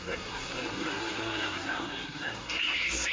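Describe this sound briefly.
Motorcycle engine running steadily, with people's voices talking over it.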